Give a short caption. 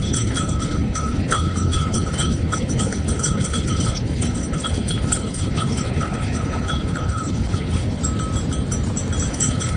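Livestock bells on a grazing flock, ringing and clinking irregularly with a bright, steady pitch, over a low steady background noise.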